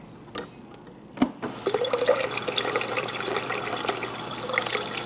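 Water from a refrigerator door dispenser pouring into a glass pitcher while a new water filter is being flushed. The flow cuts off right at the start, there are two sharp clicks, and it starts again about one and a half seconds in and runs steadily.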